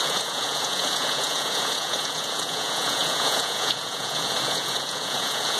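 Heavy rain pouring down steadily across a yard, with an occasional single drop striking close by.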